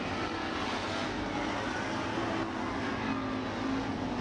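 A pack of street stock race cars running on a dirt oval, their engines blending into one steady loud drone whose pitches rise and fall as the cars accelerate past.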